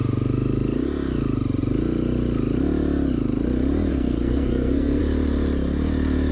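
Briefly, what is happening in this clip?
KTM EXC 350's single-cylinder four-stroke engine running hard under load as the bike climbs a rough trail, the revs rising and falling with constant throttle changes.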